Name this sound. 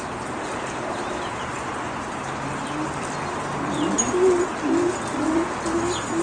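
dove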